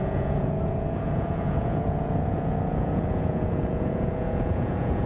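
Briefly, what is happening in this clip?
Motorcycle engine running at highway speed, heard from the rider's onboard camera with heavy wind rush.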